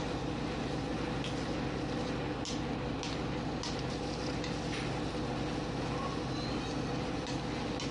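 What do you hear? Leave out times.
A wooden spatula stirs chicken and tomatoes in a nonstick frying pan, tapping and scraping against the pan in short, scattered clicks over a steady background hum.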